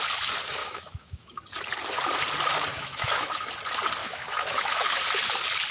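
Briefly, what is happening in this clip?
Pond water splashing and sloshing in irregular surges, with short pauses between them, as water hyacinth is pulled out of shallow water by hand and someone wades in it.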